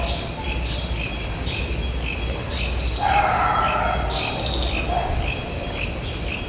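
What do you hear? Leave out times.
Forest ambience: a steady, high, pulsing chorus of insects.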